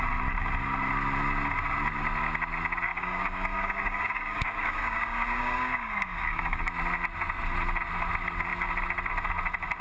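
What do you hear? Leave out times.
1960 Cooper T-52 Formula Junior engine heard from the open cockpit at racing speed.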